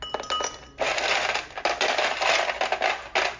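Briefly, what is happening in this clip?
A drink being shaken hard in a container.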